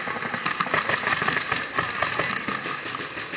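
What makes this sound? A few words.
paintball marker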